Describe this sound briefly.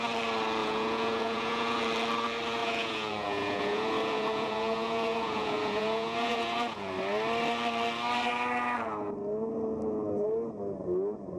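Snowmobile engine running at high, steady revs while skimming across open water, dipping briefly in pitch a few times.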